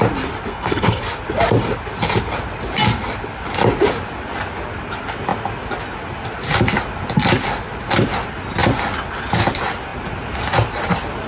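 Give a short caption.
Kitchen knives cutting vegetables on wooden cutting boards: irregular sharp knocks of the blade striking the board.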